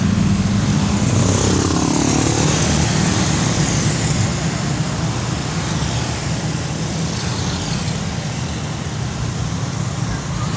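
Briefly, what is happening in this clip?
Steady road traffic of cars, trucks and motorcycles passing.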